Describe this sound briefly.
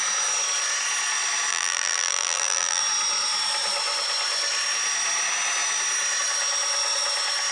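Electric motor of a homemade power knife sharpener starting up at once and running with a steady high whine, while a knife blade is ground against its abrasive in slow, repeated passes.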